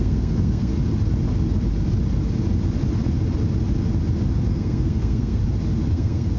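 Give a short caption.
Steady loud rumble inside the cabin of a Boeing 737-800 on final approach, from its CFM56-7B engines and the airflow over the airframe with flaps extended.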